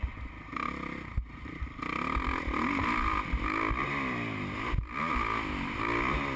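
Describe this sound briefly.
Motocross bike engine heard from an onboard camera at race pace. It revs up and drops again over and over as the rider works the throttle through the track, with several brief cut-offs where the throttle is chopped.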